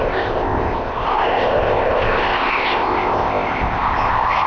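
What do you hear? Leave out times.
Steam-hauled train on the move behind an LNER V2 steam locomotive.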